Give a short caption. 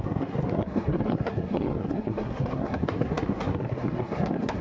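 Steam locomotive running along the line, with the steady running noise of wheels and track heard from right behind the engine.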